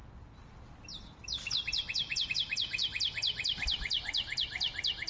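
Cockatiel calling in a rapid series of short, sharp, high notes, each dropping in pitch, about five a second, starting about one and a half seconds in.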